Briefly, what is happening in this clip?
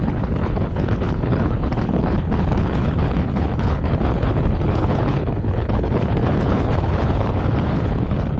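Wind buffeting the microphone of a camera on a moving motorcycle at road speed, a steady low rumble with engine and road noise under it.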